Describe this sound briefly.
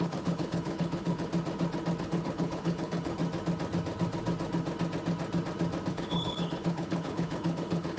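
CNY E900 computerized embroidery machine stitching a design on a test run, its needle working in a rapid, even rhythm over a steady motor hum.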